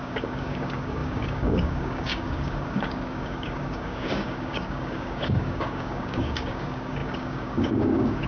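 Close-up eating sounds: a person chewing a mouthful of rice and ground pork, with wet mouth clicks and smacks. There are a few soft knocks, the loudest a little over halfway through, and a steady faint hum runs underneath.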